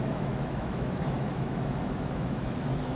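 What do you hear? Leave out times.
GWR Intercity Express Train pulling out of the platform, with a steady rumble and a low hum from its traction equipment.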